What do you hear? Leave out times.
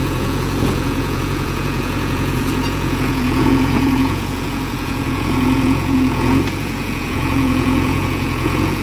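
JCB 3DX backhoe loader's diesel engine running steadily near idle.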